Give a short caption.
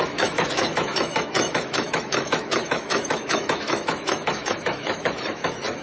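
Wire-nail making machine running at speed.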